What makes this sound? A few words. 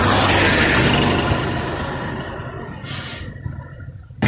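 oil draining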